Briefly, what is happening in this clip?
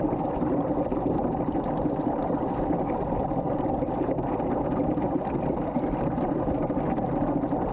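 Water swirling down a sink drain in a vortex: a steady, unchanging rushing of water, heaviest in the low end.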